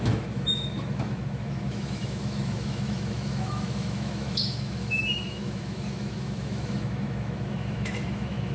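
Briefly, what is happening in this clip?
A steady low mechanical hum throughout, with a few short knocks and light clinks of cookware scattered over it.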